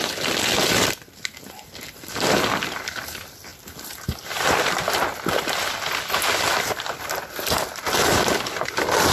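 Black plastic drum liner bags crinkling and rustling in several bursts as they are slid and pulled along wooden bed poles.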